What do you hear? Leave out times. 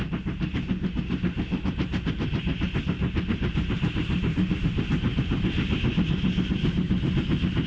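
Steam-hauled train approaching on the line, its rumble growing steadily louder throughout.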